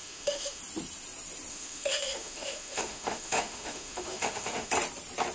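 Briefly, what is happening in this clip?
Steel spatula scraping and tapping irregularly on a cast-iron tawa as it spreads oil over a frying paratha, with the oil sizzling steadily underneath.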